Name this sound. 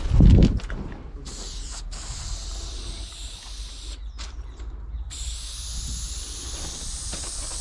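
spray can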